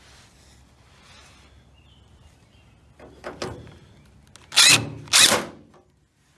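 Cordless drill run in two short, loud bursts against the bus heater's sheet-metal housing, after a few light clicks of handling.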